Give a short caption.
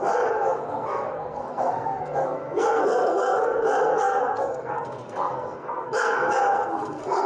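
Dogs barking repeatedly in a shelter kennel, with some yips, the barks dense and overlapping and loudest in several surges.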